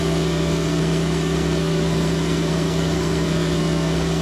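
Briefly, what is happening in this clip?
An engine running steadily.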